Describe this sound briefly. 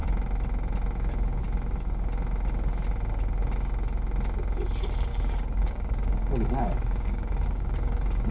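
Car engine idling while stopped, a steady low rumble, with faint voices over it.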